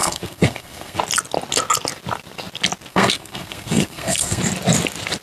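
Close-miked open-mouthed chewing of rice and curry eaten by hand: irregular wet smacks and clicks of lips and mouth, several a second.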